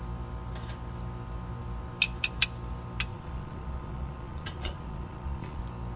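Metal grill tongs clicking against the grate of a charcoal kettle grill while steaks are laid on: a few sharp clicks close together about two and a half seconds in, over a steady low hum.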